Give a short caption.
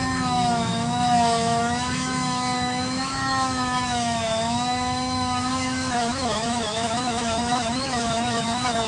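Corded rotary tool with a sanding drum grinding the holes of a clear plastic tray: a steady high-pitched motor whine whose pitch wavers up and down as the drum bites into the plastic.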